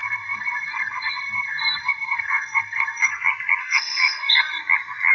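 Dense chorus of frogs croaking, pulsing steadily without a break. A few short, high whistled notes of a nightingale come over it about three and a half seconds in.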